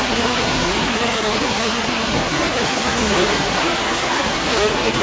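A powerboat's engines humming steadily under the loud rush of breaking waves as the boat punches through rough inlet water. The engine tone fades under the wash about midway, as the bow slams into a wave, and returns at a higher pitch near the end.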